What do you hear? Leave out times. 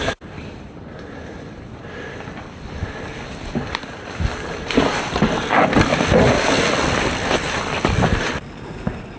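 Mountain bike on a rough forest singletrack.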